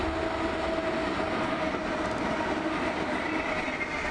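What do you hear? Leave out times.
Freight train of covered box wagons passing close by behind twin WAG-5 electric locomotives.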